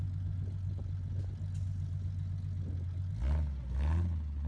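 Rock-crawler buggy engine running steadily. About three and a half seconds in, the note drops lower and surges louder a few times as the throttle is worked on the rock.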